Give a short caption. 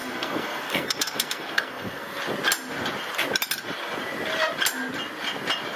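Metal-turning lathe running steadily.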